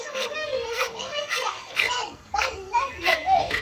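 A child talking in a high-pitched voice throughout.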